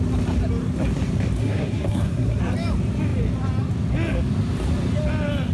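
A motorcycle engine running steadily close by, a loud low rumble with one even tone, with voices faint over it.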